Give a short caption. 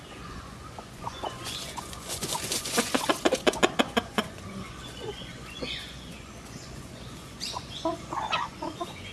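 Backyard hens and a rooster clucking softly with scattered short calls.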